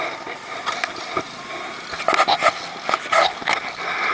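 Scattered light clicks and knocks from a conventional fishing reel and rod being worked as a hooked fish is cranked in, the sharpest about two and a half and three and a half seconds in.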